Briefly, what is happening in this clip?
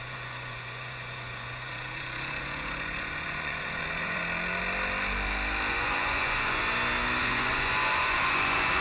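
Mondial SMX enduro motorcycle's engine while riding, with wind rush.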